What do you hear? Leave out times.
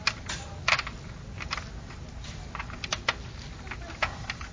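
Small metal Leksell frame fixation screws clicking against each other and their tray as a gloved hand picks through them: a string of irregular sharp clicks.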